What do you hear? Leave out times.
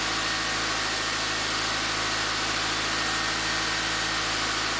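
Car engine started, catching at once.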